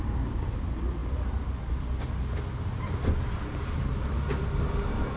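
Street ambience heard while walking: a steady low rumble of wind on the microphone mixed with distant traffic, with a few faint clicks.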